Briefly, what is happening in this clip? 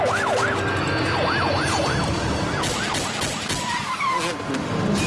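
Police car siren wailing in rapid rising-and-falling sweeps.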